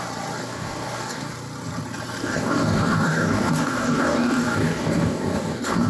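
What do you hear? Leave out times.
Half-horsepower garbage disposal running with a steady motor hum, grinding whole apples forced down into it with a wooden plunger.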